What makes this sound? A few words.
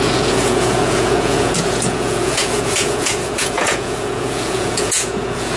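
metal clinks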